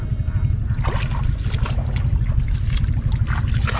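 Water splashing and sloshing as someone wades and gropes by hand in a flooded rice field, with short splashes about a second in and near the end, over a steady low rumble.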